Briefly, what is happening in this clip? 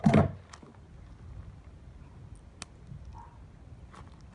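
Plastic bag of glitter slime squeezed by hand, giving faint scattered clicks and crackles of the plastic and slime.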